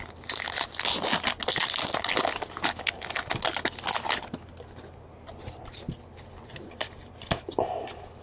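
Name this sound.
foil wrapper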